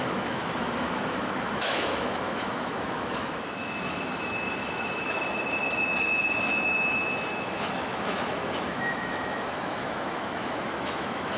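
Covered hopper cars of a Canadian Pacific freight train rolling past close by, a steady rumble of steel wheels on rail with a sharp click about two seconds in. A high thin wheel squeal holds for about four seconds in the middle, and a shorter, lower squeal follows near the end.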